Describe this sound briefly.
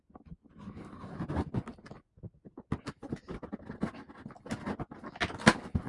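Knife cutting the packing tape on a cardboard shipping box, with the blade scratching and scraping on the cardboard and scattered clicks and taps from hands handling the box.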